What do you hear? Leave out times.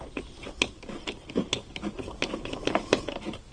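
Hose clamp on a rubber air intake duct being tightened with a 5/16 nut driver: irregular small clicks as the clamp screw turns.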